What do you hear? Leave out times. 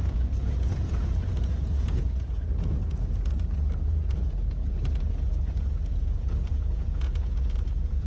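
1988 Suzuki SJ413 Samurai driving on a gravel mountain track: a steady low rumble of its 1.3-litre four-cylinder engine and the rough road, with scattered small knocks and rattles throughout.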